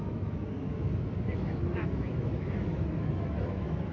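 Steady low rumble of a large indoor hall's background noise, with a few short high-pitched voice sounds near the middle.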